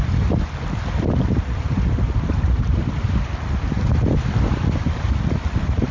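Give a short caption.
Wind buffeting the microphone: a steady low rumble with irregular gusts, over small waves lapping at the shore.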